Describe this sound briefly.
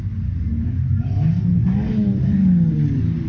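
Engines of several old wreck-race cars revving up and down on a dirt track, their pitch rising and falling as they accelerate and lift off, overlapping one another.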